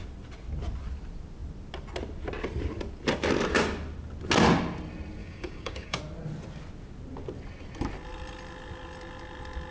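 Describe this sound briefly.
A videocassette recorder being loaded and started: scattered plastic clicks and clunks.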